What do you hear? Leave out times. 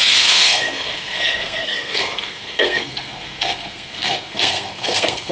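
Metal spatula tapping and scraping on a hot tawa as a garlic naan is pressed and turned while it cooks.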